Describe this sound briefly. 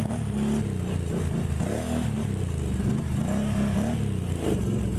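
Can-Am Renegade ATV engine running while being ridden, its pitch rising and falling repeatedly as the throttle is worked.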